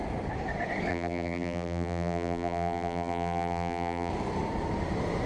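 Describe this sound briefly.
Sodi rental go-kart's motor running at speed through a lap.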